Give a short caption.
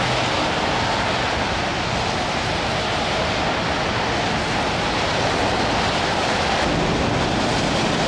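Steady hiss of freeway traffic on soaked pavement, tyres swishing through the water as vehicles pass.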